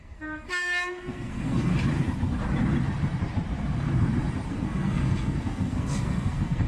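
Merseyrail Class 507/508 electric multiple unit sounding a short two-tone horn blast, low note then high, about half a second in. The train then passes close by with a steady rumble and wheels clattering over the rail joints.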